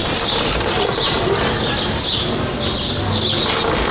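Dirty, dry drive chain of a Honda Hornet running over the rear sprocket as the rear wheel turns, making repeated high squeaks over a rough chatter. The noise comes from the chain being dry and dirty, not from the bent sprocket plate.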